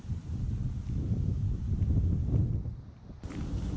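Wind buffeting the microphone: an uneven low rumble that dips briefly about three seconds in.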